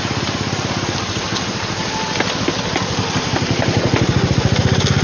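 A small engine running with a fast, steady putter, growing louder over the last couple of seconds, with a few sharp clicks over it.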